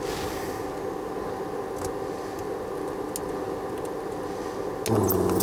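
Steady electrical hum with faint scraping and ticks from soldering work on a relay's lugs. About four and a half seconds in, a small motor starts up with a steady, even buzz and a hiss above it.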